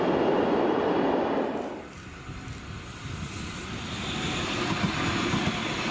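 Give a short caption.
Cologne Stadtbahn tram pulling out of an underground station: a loud, echoing rumble of wheels and traction motors, with the motor whine rising in pitch as it accelerates.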